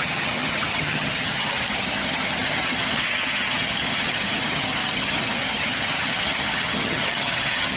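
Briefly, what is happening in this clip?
Steady splashing and rushing of water from a fountain-type pond aerator, with a few faint knocks.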